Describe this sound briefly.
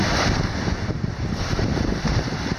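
Storm wind gusting hard across the microphone, rising and falling, over choppy lake waves breaking against the shore and the wooden pilings of a pier.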